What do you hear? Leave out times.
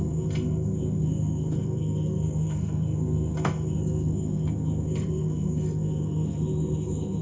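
Scattered sharp clicks of the plastic casing and parts of an opened induction cooktop being handled and fitted back together.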